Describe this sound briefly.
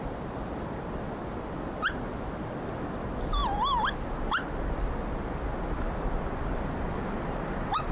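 Merriam's wild turkey clucking.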